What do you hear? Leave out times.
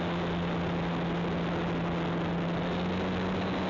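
Parkzone SE5a RC model plane's electric motor and propeller running steadily, heard from a camera riding on the plane over a constant rush of noise.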